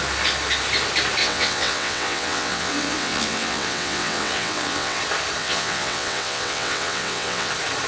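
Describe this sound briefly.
Curry simmering in a wok, a steady quiet hiss.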